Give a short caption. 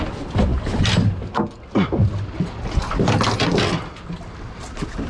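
Wind and water noise on a small open fishing boat at sea: an uneven rush with irregular swells and splashes, broken by a few sharp knocks and bumps.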